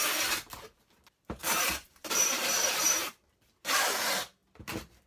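Packing tape pulled off a handheld tape gun across a cardboard box: four loud rasping strips, each lasting under a second and carrying a faint high squeal, then a short one. Near the end the tape is rubbed down by hand.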